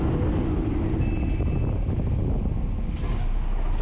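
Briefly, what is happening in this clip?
Side-load garbage truck running, its engine rumbling steadily.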